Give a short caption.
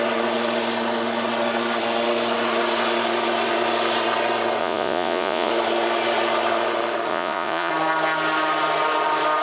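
Grob G120TP's Rolls-Royce 250 turboprop engine and three-blade propeller idling on the ground, a steady whining drone.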